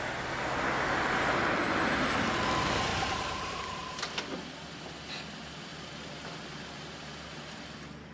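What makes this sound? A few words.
minivan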